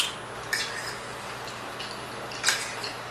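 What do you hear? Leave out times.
Close-miked eating sounds.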